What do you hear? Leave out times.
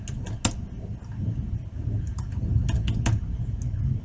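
Computer keyboard keystrokes and clicks at irregular intervals as values are typed into fields, over a low rumble.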